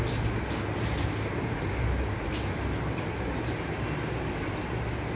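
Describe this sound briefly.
Water poured from a jug splashing over a dog standing in a galvanised metal tub, in several short splashes, over a steady low rumble.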